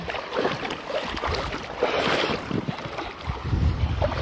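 Wading through a shallow stream: irregular splashing and sloshing of water around the legs, with wind rumbling on the microphone from about three and a half seconds in.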